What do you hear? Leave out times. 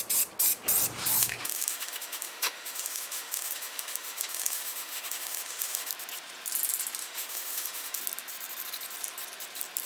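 Abrasive scrubbing pad rubbing back and forth over the wet bed of a rusted lathe in a tub of rust remover, quick steady scrubbing strokes over a steady low hum.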